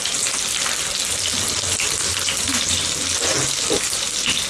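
Oil sizzling and crackling steadily around batter-filled capsicum rings shallow-frying in a non-stick frying pan on medium-low heat.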